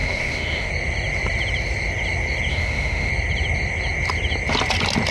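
Insects trilling: a steady high trill with faster pulsed chirps above it. A click about four seconds in and a few knocks and rustles near the end.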